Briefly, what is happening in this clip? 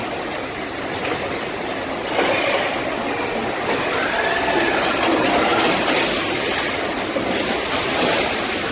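Running noise of an automated carton-packaging line: roller conveyors and robot arms working steadily.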